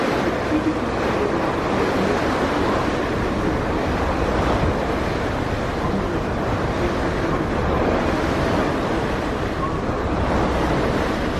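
Steady wind noise on the microphone mixed with the low rumble and water wash of a Mersey ferry under way.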